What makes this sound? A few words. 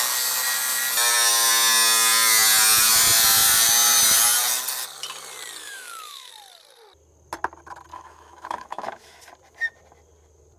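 angle grinder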